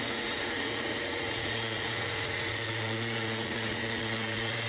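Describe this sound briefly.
Festool Rotex RO 150 eccentric sander running steadily, sanding a clear plastic block with fine abrasive.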